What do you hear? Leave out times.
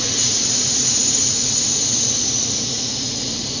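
SodaStream CO2 canister venting through its valve as a metal rod holds the valve pin open.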